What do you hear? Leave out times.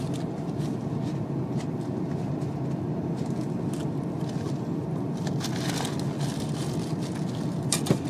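Steady cabin roar inside an Airbus A330-300 on final approach: its Rolls-Royce Trent 700 engines at approach power and the rush of air past the airframe, heard from a window seat over the wing.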